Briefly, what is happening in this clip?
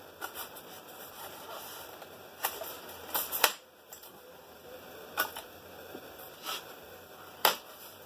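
White styrofoam packing blocks being pulled from a foam shipping box and handled, giving scattered sharp clicks and knocks.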